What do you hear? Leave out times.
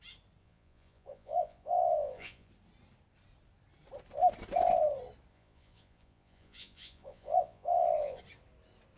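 A dove cooing over and over.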